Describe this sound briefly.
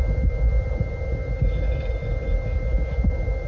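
Hands pressing and smoothing a glued paper heart onto a sheet of paper on a table: soft thumps and light rustles, over a steady hum.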